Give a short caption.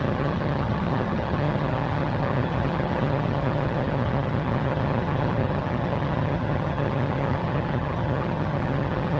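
Van's RV-10 light aircraft's piston engine and propeller running steadily in flight, a loud, even drone that does not change.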